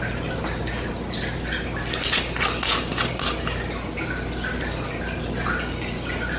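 A quick cluster of small clicks and taps about two to three and a half seconds in, over a steady low hum.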